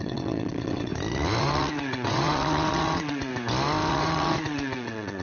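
Small Robin two-stroke engine on a portable water pump running just after a test start, revved up three times by hand on the throttle, each rev held for about a second before dropping back toward idle.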